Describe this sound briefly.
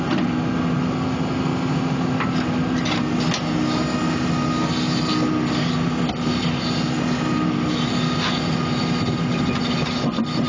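New Holland Kobelco E80B midi excavator's diesel engine running steadily under working load as it digs. Scattered short clanks and knocks come from the bucket working in stony soil.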